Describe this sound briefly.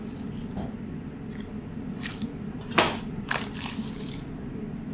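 A boning knife cuts and hands pull kidney fat away from a side of beef, giving short wet tearing and squishing sounds.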